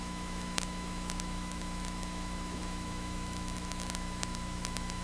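A pause in speech filled with a steady electrical hum and hiss from the sound system or recording chain, with a few faint scattered clicks.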